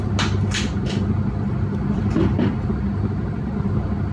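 A few light kitchen clicks and knocks, then two sharper knocks close together about two and a half seconds in, over a steady low hum.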